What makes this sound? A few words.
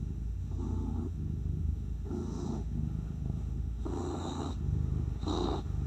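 cat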